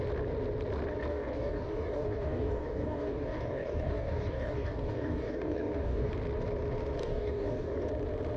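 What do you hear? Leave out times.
Steady rush of wind over the microphone and tyre hum from a mountain bike rolling fast downhill, holding one even level with no breaks.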